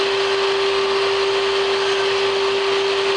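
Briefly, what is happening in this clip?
Sliding compound miter saw's motor running at full speed with a loud, steady whine, the blade spinning free just above the crown molding without cutting into it.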